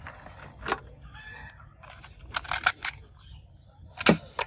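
Sharp plastic clicks and clacks from plastic toys being handled, including a toy revolver: a single click about half a second in, a quick run of clicks in the middle, and two more near the end.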